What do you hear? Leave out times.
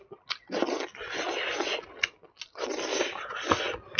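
Close-miked chewing of a mouthful of rice and food eaten by hand, with crunching and sharp wet mouth clicks in three long stretches.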